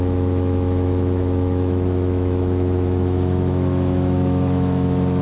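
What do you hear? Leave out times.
Cessna 180 floatplane's six-cylinder Continental O-470 engine and propeller at takeoff power, a steady drone, with the hiss of spray thrown up by the floats.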